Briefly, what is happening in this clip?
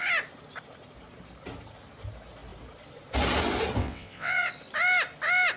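A parrot squawking.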